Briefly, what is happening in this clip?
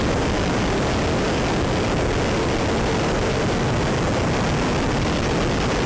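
Motorcycle riding at speed: a steady rush of wind over the microphone with the engine running underneath, its faint note shifting a little through the curves.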